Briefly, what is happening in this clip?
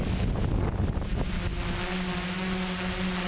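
DJI F450 quadcopter's four electric motors and propellers buzzing, heard up close from its onboard GoPro. The pitch shifts up and down as the motors hold the craft against turbulent wind, with wind rushing on the microphone.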